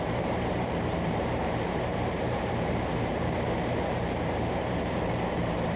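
Steady background drone with a low hum underneath, even throughout, with no distinct clicks or knocks.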